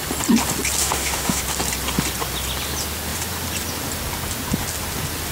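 Horse's hoofbeats on sandy arena footing: faint, uneven thuds and knocks as it trots loose, most of them in the first couple of seconds.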